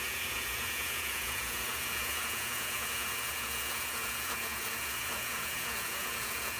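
Countertop blender running steadily at full speed on its frozen-drink setting, its motor giving a steady high whine as the blade churns ice cubes, hot dogs and beer.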